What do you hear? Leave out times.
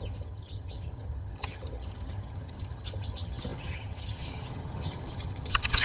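European starlings flapping and scrabbling at a hanging seed feeder.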